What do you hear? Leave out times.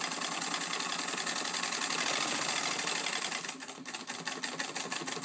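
Singer 66 sewing machine stitching through several thick layers of denim, a rapid even clatter of needle strokes with its electric motor running.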